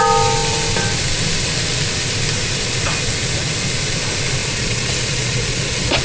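Onion, garlic and fennel sizzling in butter in a pot, a steady hiss. A short ringing clink sounds just after the start, and a sharp tick comes near the end.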